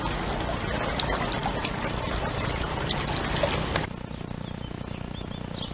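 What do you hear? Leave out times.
Small shallow brook trickling and splashing over clumps of grass, a steady watery rush.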